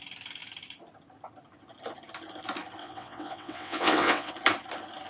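Clicking and rattling of bicycle parts being handled and worked on, with two louder scuffs about four and four and a half seconds in.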